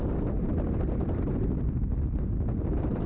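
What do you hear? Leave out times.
Freefall wind rushing over a skydiver's camera microphone: a loud, steady, low rush of air that buffets the microphone throughout.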